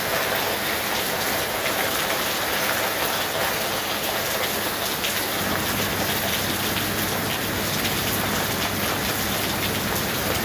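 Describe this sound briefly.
Heavy rain pouring down steadily onto a street, an even hiss of drops with scattered sharper drop hits.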